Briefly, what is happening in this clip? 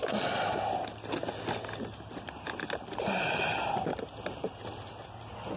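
A thin plastic bottled-water wrapper crinkling and rustling as it is handled, in short irregular bouts with scattered clicks.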